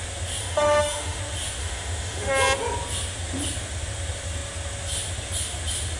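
Diesel locomotive horn sounding two short blasts, about a half and two and a half seconds in, over a steady low rumble as the D12E-class locomotive rolls slowly through a level crossing.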